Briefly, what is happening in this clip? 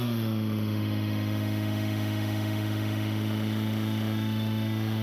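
Portable fire pump's engine running fast.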